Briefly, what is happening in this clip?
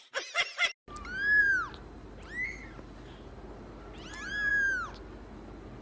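Young kitten mewing.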